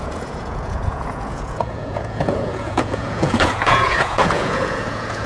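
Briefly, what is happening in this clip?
Skateboard wheels rolling on concrete, broken by a string of sharp clacks as the board pops and lands.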